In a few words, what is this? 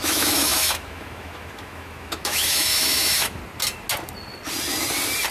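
power drill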